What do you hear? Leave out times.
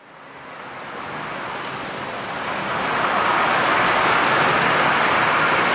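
Milan's vintage Peter Witt trams running on wet street rails.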